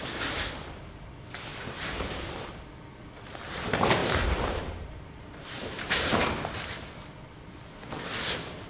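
Karate gi fabric snapping and swishing with each sharp block and punch of a kata, about five quick swishes a couple of seconds apart, with a dull thump about halfway, as of a bare foot stepping onto the foam mat.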